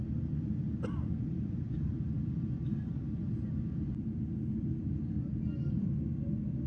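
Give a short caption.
Steady, loud low rumble of an airliner in flight, heard from inside the passenger cabin.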